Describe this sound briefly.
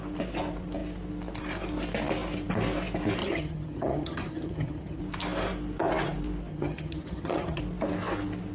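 Thick fruit-cake batter being stirred by hand in a stainless steel bowl.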